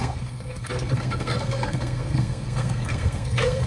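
Heavy rain pouring down onto a flooded paved path and garden: a steady wash of rain with scattered drips and splashes.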